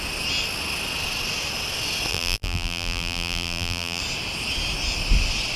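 Cicadas shrilling in a steady, continuous high buzz, cut off for an instant a little before halfway.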